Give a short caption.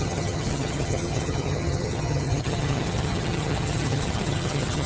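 Helicopter in flight, heard from inside the cabin: a loud, steady rotor and engine noise with a low rumble and a faint steady whine.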